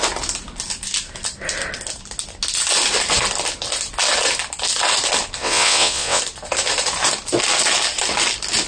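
Clear plastic packaging crinkling and rustling irregularly as a diamond painting notebook kit is unwrapped by hand, pulled out of its cellophane bag.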